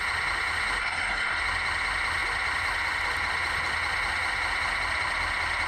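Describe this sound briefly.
Radio-controlled construction models running: a steady engine-idle hum with a constant high whine.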